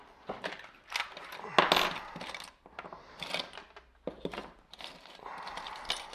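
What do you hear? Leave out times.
Small metal parts and hand tools clinking and tapping on a work surface.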